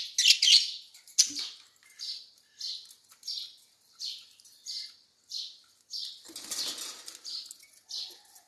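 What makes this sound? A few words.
budgerigar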